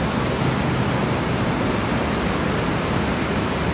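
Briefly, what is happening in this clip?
Steady rush of ocean surf breaking along the beach.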